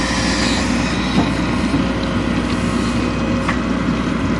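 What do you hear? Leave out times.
Hidromek backhoe loader's diesel engine running steadily under digging work, with a few sharp clanks from the bucket and arm.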